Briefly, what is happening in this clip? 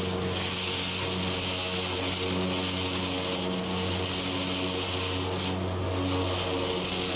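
Gondola terminal bullwheel and drive machinery running, giving a steady low mechanical hum with several steady overtones.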